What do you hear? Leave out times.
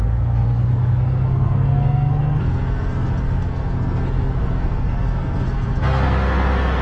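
Loaded Peterbilt semi truck's diesel engine pulling away and working up through the gears, heard from inside the cab, its pitch stepping up several times.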